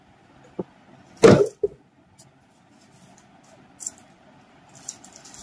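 Items handled at a desk: a small click, then a single loud thump about a second in, another click a few seconds later, and faint paper rustling near the end.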